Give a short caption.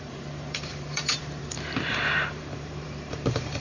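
A few sharp light clicks of a long flat clay blade touching down on a hard tile as a thin strip of polymer clay is cut and handled.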